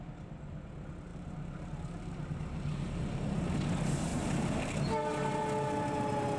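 CC206 diesel-electric locomotive hauling a passenger train, approaching with a rumble that grows louder, then sounding its horn in one long blast about four and a half seconds in.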